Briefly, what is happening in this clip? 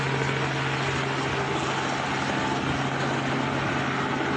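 Light two-bladed helicopter running on the helipad close by.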